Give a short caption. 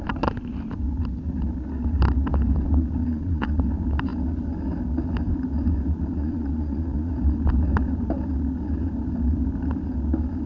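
Steady low rumble of a road bicycle being ridden, picked up by a camera mounted on its handlebars.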